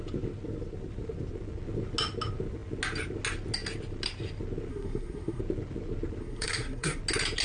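Metal spoon clinking against a ceramic bowl while nuts are spooned onto porridge: a dozen or so short clinks in two bunches, over a steady low hum.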